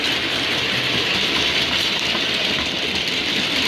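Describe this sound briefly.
Model railway diesel locomotive, a Class 42/43 Warship model, running on the layout with a train of box vans: a steady, even whirr of the motor and wheels on the rails.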